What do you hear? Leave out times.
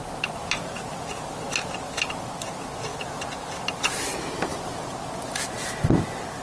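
Scattered light clicks and taps from hands handling parts on a motorcycle engine's alternator cover.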